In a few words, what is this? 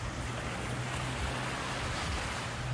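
ocean waves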